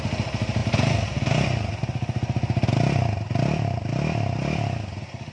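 Yamaha WR250R's 250cc DOHC four-valve single-cylinder engine running, revved in several quick throttle blips that rise and fall in pitch, easing back toward idle near the end.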